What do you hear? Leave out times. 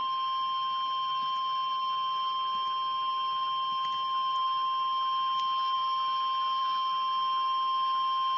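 Emergency Alert System warning alarm: one steady tone just above 1 kHz.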